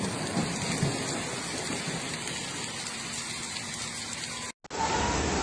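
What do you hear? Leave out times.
Heavy rain pouring steadily.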